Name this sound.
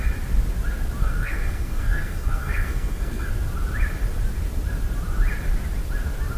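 whip-poor-will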